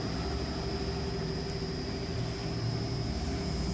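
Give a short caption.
Electric motor and gear drive of a stainless steel double-cone coffee powder mixer running as the drum turns: a steady mechanical hum with a thin high whine over it.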